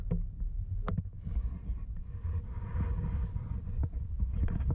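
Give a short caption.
Wind buffeting a handheld camera's microphone, a continuous low rumble, with faint indistinct voices at times.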